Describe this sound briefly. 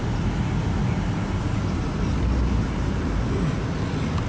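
Steady low rumble of a car driving, engine and road noise.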